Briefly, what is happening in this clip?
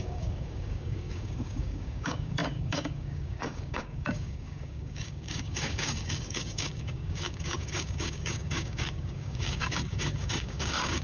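Fish being scaled against a boti, the fixed curved blade on a wooden base: repeated rasping scrapes with sharp clicks as the scales come off.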